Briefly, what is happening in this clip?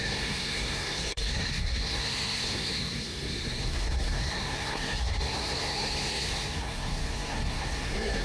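Shallow forest stream running with a steady hiss, under thin steady insect-like tones.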